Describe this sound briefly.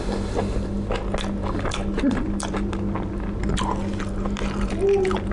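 A person biting into and chewing fried chicken leg pieces, with irregular crunching and clicking eating sounds over a faint steady hum.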